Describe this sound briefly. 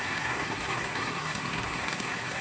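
Small two-stroke sprayer engine idling and revved up and back down.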